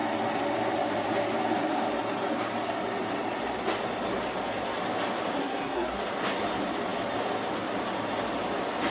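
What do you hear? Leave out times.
Cotton candy machine running, its spinner head turning at speed to throw out melted coloured sugar as floss. It makes a steady, continuous hum with faint scattered clicks.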